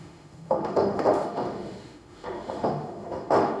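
Several sharp metallic clinks and knocks as the beam's powder-coated metal tube and its metal end coupling are handled and shifted on a wooden tabletop.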